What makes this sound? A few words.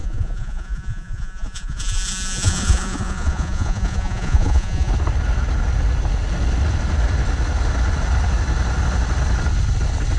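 rotary aircraft engine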